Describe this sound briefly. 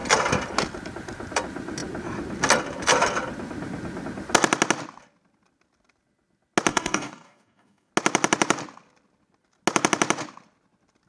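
Browning M1919A4 belt-fed 7.62 mm machine gun firing: a few scattered single shots.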